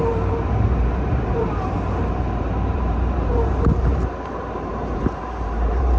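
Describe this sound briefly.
Tokyu new 5000 series commuter train running on rails, heard from inside its front end.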